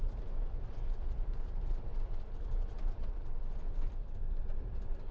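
Motorhome driving along a road, heard from inside the cab: a steady low rumble of engine and tyres with no break.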